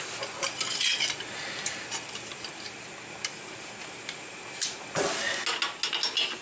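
Metal hand tools and parts clinking and tapping: a few light clicks about a second in, then a quick run of clinks in the last two seconds.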